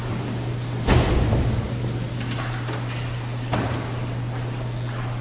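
A heavy wooden thump a little under a second in and a shorter knock a couple of seconds later, with a few light clicks: pews and the altar-rail kneeler being bumped as people move about the church. A steady low hum runs underneath.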